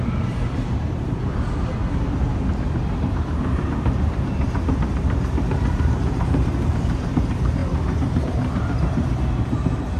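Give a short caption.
Steady low hum and drone of a shopping-mall interior, with indistinct voices and small clatters in the background.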